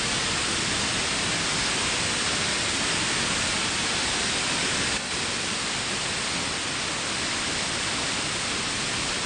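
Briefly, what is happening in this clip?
Waterfall pouring over a rock ledge, a steady bright hiss.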